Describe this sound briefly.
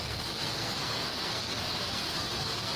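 Steady hiss of steam from BR Standard Class 4MT steam locomotive No. 75078, with no exhaust beats.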